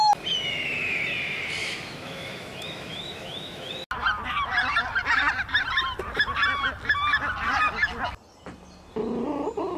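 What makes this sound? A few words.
gibbon, goose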